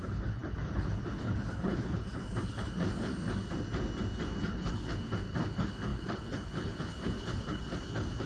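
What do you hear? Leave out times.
An R32 subway train running at speed, heard from inside the car: a steady rumble with wheels rattling over the rails.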